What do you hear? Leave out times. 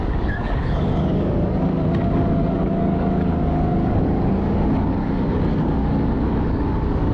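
Go-kart engine running hard on track, close to the microphone, its pitch rising and falling repeatedly with acceleration and lifts.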